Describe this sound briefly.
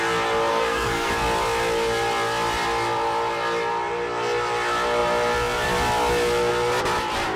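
Car engine held at high revs for a long stretch with a steady pitch.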